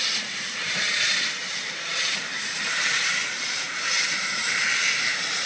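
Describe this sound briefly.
Narrow-gauge steam locomotive letting off steam: a loud, continuous hiss that wavers in strength.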